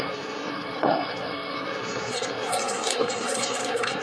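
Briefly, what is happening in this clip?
Liquid poured from a vacuum flask into a bowl of rice.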